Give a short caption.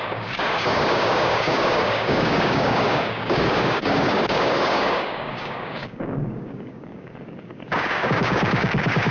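Battle gunfire on an old film soundtrack: long bursts of rapid machine-gun fire mixed with rifle shots.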